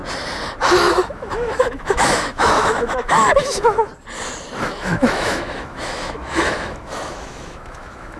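Out-of-breath gasps and short wordless exclamations from a person climbing down off a plastic wheelie bin, with knocks and rustling of the bin and handling close to the microphone.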